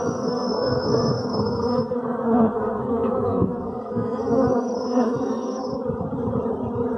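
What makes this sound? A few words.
honeybees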